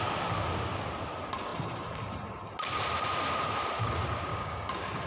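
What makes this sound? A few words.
impact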